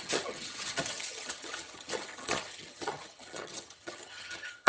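Irregular crunching footsteps of several people on a loose gravel floor, with handling knocks as a plastic-wrapped door panel is carried and lifted into place. A sudden, much louder scraping noise starts right at the end.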